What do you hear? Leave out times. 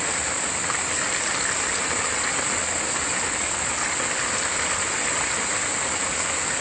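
A thin stream of water pouring from a hydraulic ram pump's delivery pipe and splashing into a plastic measuring jug: the Bunyip PA13's output of about 3.8 litres a minute. Over it runs a steady high-pitched drone.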